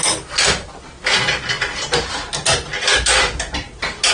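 Aluminium guide rail being set onto a metal rail-hinge plate and secured with thumb screws from underneath: an irregular run of sharp metallic clicks and knocks, with a duller thump about three seconds in.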